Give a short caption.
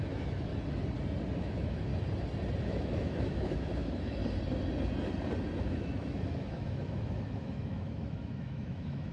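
BNSF freight train of covered grain hopper cars rolling past, a steady rumble of steel wheels on the rails.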